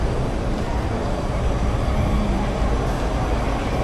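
Steady ambient noise of an indoor shopping mall concourse: an even low rumble with a fainter hiss above it, and no distinct events.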